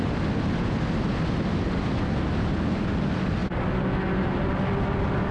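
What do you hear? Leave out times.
Sport compact race car's engine heard from on board, running loud at moderate, steady revs with road and wind noise.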